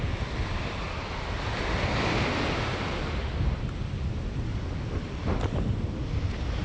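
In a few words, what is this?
ocean surf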